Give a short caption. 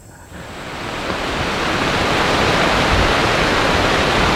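Rain falling on forest foliage.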